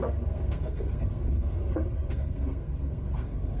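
Steady low rumble of a small fishing boat at sea in strong wind, with a few short knocks and clicks as a herring drift net is paid out over the stern.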